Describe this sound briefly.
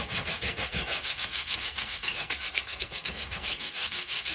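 Sandpaper rubbed back and forth by hand over the steel guard and blade of an old sword, a steady run of quick scraping strokes, taking the dark corrosion off the metal.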